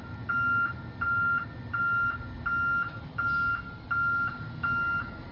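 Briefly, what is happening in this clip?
Natural-gas engine of an Autocar ACX front-loader garbage truck running, with several short knocks and hisses.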